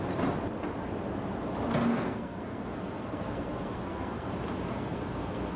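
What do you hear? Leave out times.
Steady rumbling background noise.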